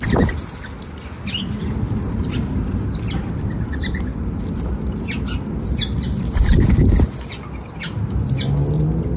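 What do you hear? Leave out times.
Backyard birds' wings flapping at a seed feeding spot.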